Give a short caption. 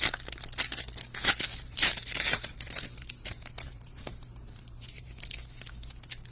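Foil trading-card pack wrappers being torn open and crinkled by hand.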